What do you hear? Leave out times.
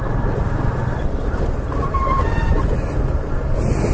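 TVS Apache RTR 160's single-cylinder engine running steadily at low speed, heard from on the bike, with road and wind noise as it rides over a rough, broken stone-paved dirt track. A few short, faint high tones come through now and then.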